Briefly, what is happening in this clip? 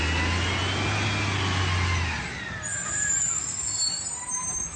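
Side-loading garbage truck running: a steady engine throb with a held whine.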